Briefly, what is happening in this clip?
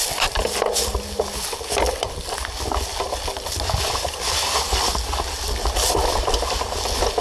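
Mountain bike ridden over forest singletrack: the tyres run over leaf litter and twigs while the bike rattles and clicks over bumps, with a steady low rumble of wind on the camera microphone.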